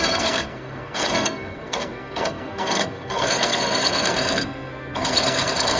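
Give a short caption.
Metal rod feeding and turning through the rollers and guide of an FDY-6L line-straightening machine, metal rubbing on metal.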